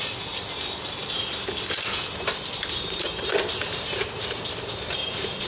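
Screwdriver driving self-tapping screws into an aluminium base plate: small metallic clicks and ticks, with a few sharper clicks in the middle, the loudest about three and a half seconds in.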